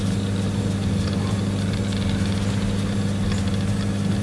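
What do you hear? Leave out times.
Steady low electrical hum of running kitchen equipment, even in pitch and level.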